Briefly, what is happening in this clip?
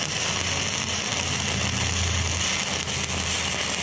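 Stick-welding arc of a Harbor Freight Vulcan 7018 electrode burning at about 85 amps: a steady, even crackle and sizzle as the bead is laid.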